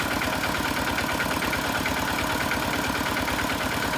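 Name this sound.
engine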